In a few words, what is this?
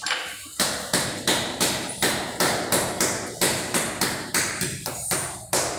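tile tapping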